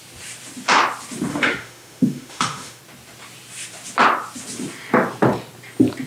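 Rolling pin rolling out a sheet of baklava dough: about a dozen short strokes and knocks at an irregular pace.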